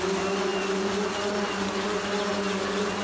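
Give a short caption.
The electric propulsion propellers of a homemade electric rotating-wing aircraft (Levitator 6) in flight, giving a steady, insect-like buzz at an even pitch.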